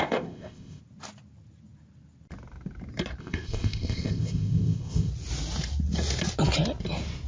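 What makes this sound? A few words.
hand tools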